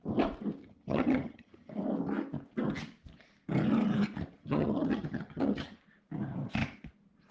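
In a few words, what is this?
dog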